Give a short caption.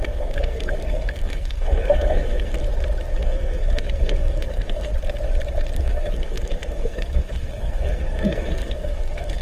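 Underwater sound heard through a submerged camera.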